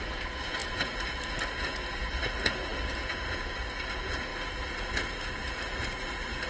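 Underwater sound picked up by a camera in a dive housing: a steady, muffled low rumble with a faint constant hum and many faint scattered clicks.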